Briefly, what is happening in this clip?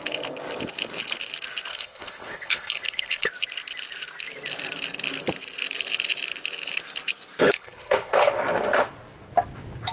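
Hand tools and small metal parts clinking and rattling as the coil pack's 8 mm bolts are undone in the engine bay.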